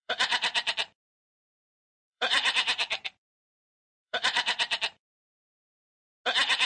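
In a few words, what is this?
goat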